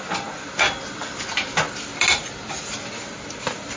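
Light, irregular clicks and knocks of someone climbing an aluminium ladder, feet and hands meeting the metal rungs, about one every half second; the sharpest click comes a little past halfway.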